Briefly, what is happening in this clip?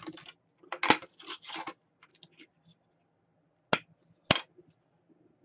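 A hobby knife scoring an embossed plastic brick sheet along a steel ruler in several scratchy strokes.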